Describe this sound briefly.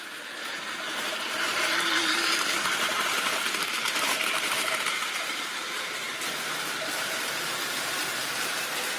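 Model railway freight train of tank wagons and a brake van running on sectional track: a small electric motor whirring and wheels clicking over the rail joints.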